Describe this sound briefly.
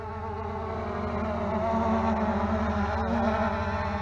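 Xiaomi Mi 4K quadcopter's motors and propellers buzzing, their pitch wavering as it flies in low to land, growing louder as it comes closer.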